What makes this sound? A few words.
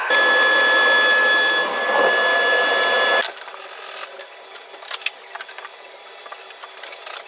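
woodworking machine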